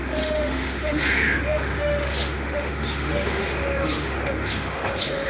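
Birds calling in the background: rapid, repeated high chirps mixed with short, soft cooing notes, and one harsher caw about a second in.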